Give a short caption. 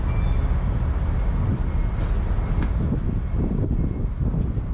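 Wind buffeting the microphone with a loud, steady low rumble.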